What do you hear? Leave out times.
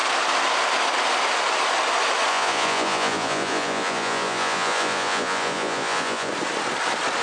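A 2014 Ford F-150's 5.0-litre Coyote V8 idling steadily under the open hood.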